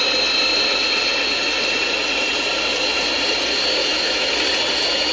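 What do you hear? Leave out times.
A motor spinning up a heavy, 40-pound gyroscope wheel on its ball-bearing shaft: a steady mechanical whine that climbs slowly in pitch as the wheel gains speed toward 2,500 revs a minute.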